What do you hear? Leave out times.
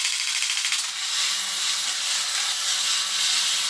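Vintage battery-operated tin toy robot running: its small electric motor and gear train whir with a fast, buzzy clatter as it walks. The sound changes a few times as the mechanism goes through its actions.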